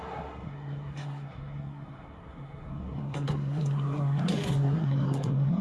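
A steady low mechanical hum that grows louder about halfway through, over the taps and rustle of a cardboard parcel being handled. A short run of clicks just past the middle comes as a yellow box cutter's blade is pushed out to cut the parcel tape.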